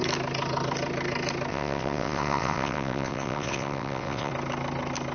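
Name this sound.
tractor engine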